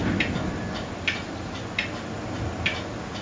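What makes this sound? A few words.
ticking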